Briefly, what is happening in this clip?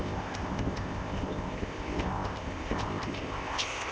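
Wind rumbling on the microphone as a mountain bike rolls along a paved street.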